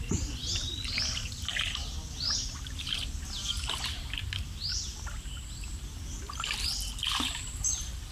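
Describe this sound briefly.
Birds chirping in many short, quick, falling calls, over a thin steady high whine, with now and then a soft slosh of water from the paddled boat.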